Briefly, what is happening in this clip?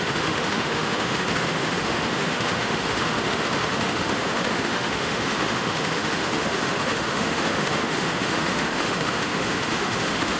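B-25J Mitchell bomber's Wright R-2600 radial engines idling steadily, with no change in speed.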